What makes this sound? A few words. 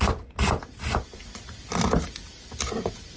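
knife chopping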